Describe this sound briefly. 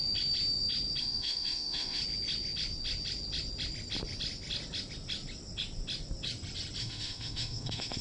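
Insects calling in the forest.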